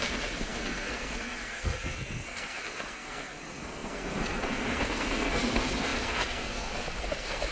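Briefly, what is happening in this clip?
Mountain bike riding down a dirt trail: tyres rolling over packed dirt and leaves.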